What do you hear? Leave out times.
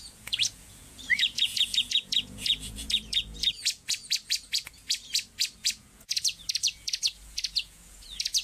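Bar-winged prinia (ciblek) singing: long runs of rapid, sharp, high chirps and trills with only brief breaks.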